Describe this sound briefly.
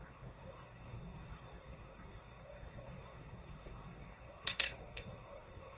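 Steady faint room hum with a few sharp taps of small tools or objects on a tabletop.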